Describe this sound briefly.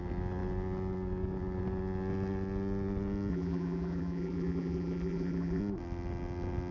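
Yamaha R3's parallel-twin engine running hard at high revs under race load, its pitch steady and slowly climbing.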